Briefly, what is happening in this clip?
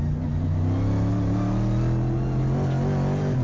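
Stock car race engine at high revs inside the cockpit.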